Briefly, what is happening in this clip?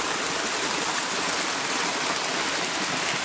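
Small waterfall cascading over rock slabs, a steady rushing hiss of running water.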